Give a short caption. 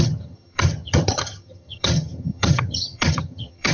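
Hammer blows on a steel blade driven into a wooden block screwed to a cow's hoof, splitting the block away.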